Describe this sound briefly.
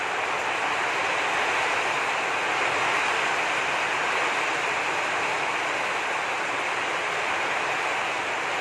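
Steady hiss of heavy rain, swelling slightly a couple of times.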